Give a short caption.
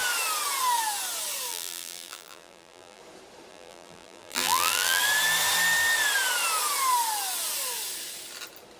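Electric hand drill boring small holes through thin brass sheet with a fine bit.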